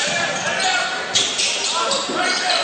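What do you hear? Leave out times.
Basketball game sound in an indoor gym: a ball bouncing and court noise, with voices in the hall.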